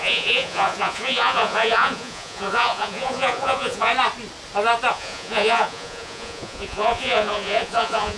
berlin, werbellinstraße: flohmarkt - the city, the country & me: flea market
an old man sits on a chair of a vender and explains him that all members of his family are thieves
the city, the country & me: august 22, 2010